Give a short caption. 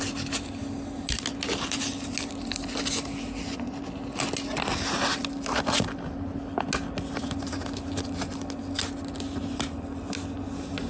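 A plotter-cut sticker sheet being peeled and weeded by hand: the waste film is pulled off its backing with crackling, scraping and soft tearing, and scattered sharp clicks, over a steady low hum.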